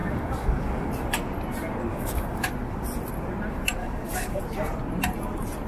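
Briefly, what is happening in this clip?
City street ambience: a steady low rumble of road traffic.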